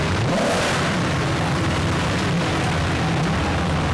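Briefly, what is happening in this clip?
Supercar engines running and revving as the cars drive past, very loud.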